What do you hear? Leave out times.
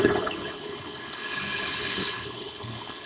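Scuba regulator breathing underwater.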